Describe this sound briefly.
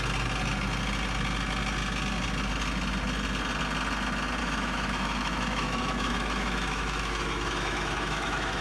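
2003 Carrier gas furnace running, its draft inducer motor making a loud, steady mechanical noise from worn bearings.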